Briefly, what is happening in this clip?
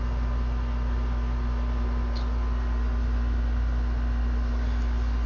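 Steady mechanical hum with a low rumble and a constant tone.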